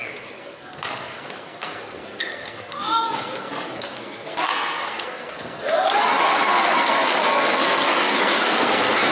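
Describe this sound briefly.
Badminton rallies: a shuttlecock struck back and forth with sharp racket hits in a large hall.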